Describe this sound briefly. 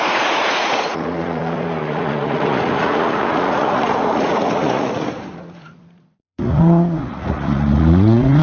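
Supercars driving fast on rough road and dirt: a loud rush of tyre and road noise with rattling clicks, in several short clips.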